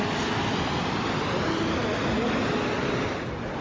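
Steady rush of a waterfall pouring over rock, with snatches of faint voices; the rush eases near the end.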